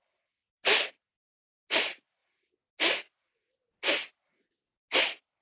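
Kapalabhati breathing: six sharp, forceful exhalations through the nose, about one a second, with silence between.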